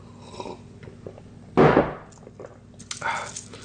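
A sip of coffee: one short, loud slurp about halfway through, then a softer noise about a second later.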